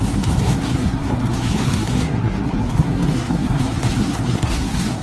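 Thin plastic bag crinkling and rustling as hands unwrap a pair of shoes from it, over the steady low hum of the car's engine idling.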